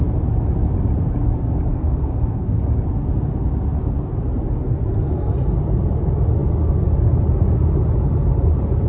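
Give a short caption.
Steady low rumble of a car driving on asphalt, heard from inside the cabin: tyre and engine noise.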